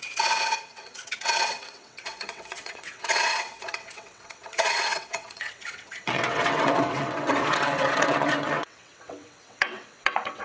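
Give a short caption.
Metal chain and a cast-iron diesel engine block clanking, as the block is rigged on a rope and chain to be hoisted.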